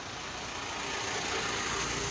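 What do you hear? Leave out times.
Diesel engine of a TAFE 45 DI tractor running steadily at low speed.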